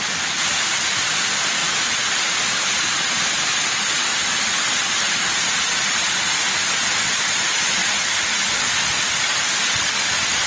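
Small waterfall: water running and splashing down a sloping rock slab, a steady, even noise of falling water.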